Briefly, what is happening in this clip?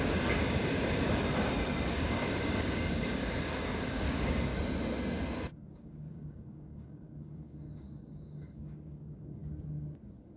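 Metro train in an underground station.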